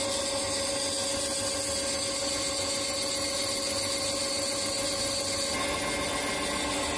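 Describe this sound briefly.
TM-26120G centre lathe cutting a 4-inch induction-hardened chrome bar: steady machining with a constant tone and a high hiss of the cut. It first faces the bar's end.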